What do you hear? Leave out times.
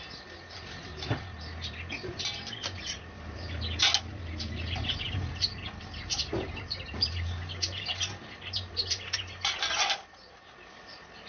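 Metal tools and a steel plate being handled: scattered clicks, knocks and scrapes, with a few louder clattering bursts, over a low steady hum.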